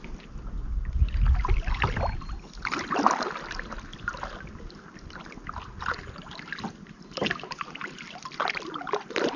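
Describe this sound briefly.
Water splashing, trickling and dripping around a kayak drifting down a shallow river, in many small irregular splashes.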